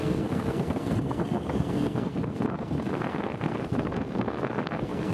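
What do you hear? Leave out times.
Motorcycle engine running under way.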